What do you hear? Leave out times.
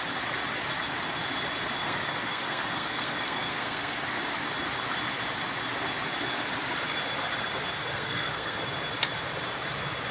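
Steady rushing of flowing stream water.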